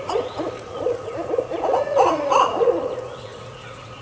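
A mating pair of barred owls calling together in a frenzied run of hoots, many quick notes rising and falling in pitch, that dies away about three seconds in.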